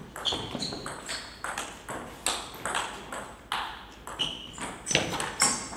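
Table tennis rally: a plastic ball clicking back and forth off the players' bats and bouncing on the table in an irregular run of sharp ticks.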